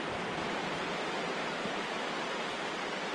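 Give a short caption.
Shallow sea surf washing up over wet sand at the water's edge: a steady rushing hiss.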